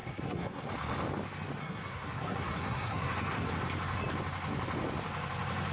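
Tugboat engine running steadily as the tug pushes the barge into position, a low hum that sets in about half a second in, over wind and small waves lapping at the shore.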